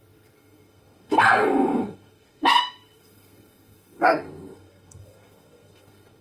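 A dog barking three times: a longer bark, a short sharp one about a second later, and a falling bark about a second and a half after that.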